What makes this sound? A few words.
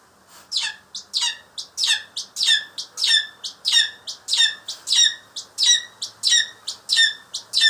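eagle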